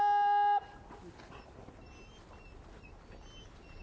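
A hunting horn blowing one long, steady note that cuts off just under a second in. It is followed by quieter background with faint, scattered high-pitched calls.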